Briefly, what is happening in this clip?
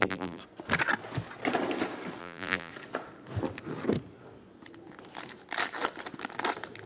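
Foil trading-card packs of 2017 Upper Deck Goodwin Champions being torn open by hand, with the wrappers crinkling and rustling in irregular bursts.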